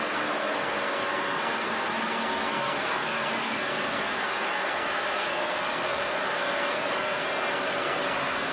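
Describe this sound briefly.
Volvo Penta D13 inline-six marine diesel engines running steadily at a constant speed, heard loud and close inside the yacht's engine room, with a thin high whine over the engine note.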